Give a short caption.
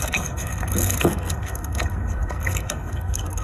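Plastic wiring connector being handled and worked into its socket on the back of an aftermarket headlight housing: a few scattered small clicks and light scrapes, over a low steady rumble.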